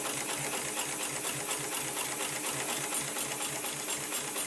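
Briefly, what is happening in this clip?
HIGHTEX 7273PLK automatic pattern sewing machine stitching through heavy harness webbing, a fast, even run of stitches.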